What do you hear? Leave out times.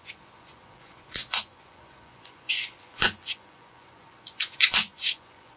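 Small plastic building bricks clicking as they are pressed together and handled. A dozen or so irregular sharp snaps come with fainter ticks between them.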